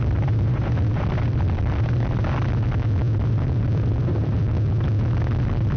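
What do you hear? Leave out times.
Strong wind rumbling steadily against an outdoor webcam's microphone in a rainstorm: loud and low, with a rough hiss over it.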